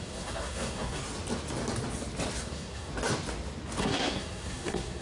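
Cardboard box packing and plastic-wrapped bubble wrap being handled: rustling and scraping. A louder thump comes about four seconds in, and smaller knocks come just after three seconds and near the end.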